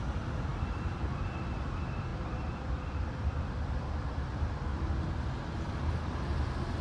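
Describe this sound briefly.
Steady street traffic noise.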